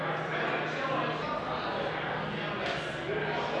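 Indistinct chatter of other people in a busy room, with a steady low hum underneath.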